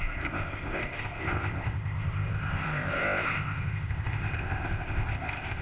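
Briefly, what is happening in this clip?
Rotax 503 two-stroke twin of a Hy-Tek Hurricane 103 ultralight, driving a three-blade composite propeller, running at low power as the aircraft taxis on the ground.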